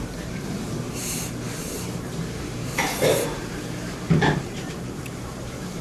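Utensils and dishes clinking and scraping: a few brief scrapes, and a sharp clink about four seconds in, the loudest.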